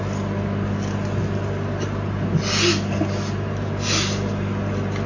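A steady low electrical hum, with two short hissing noises about two and three and a half seconds in.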